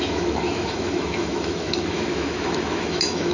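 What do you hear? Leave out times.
A few light clicks of kitchenware.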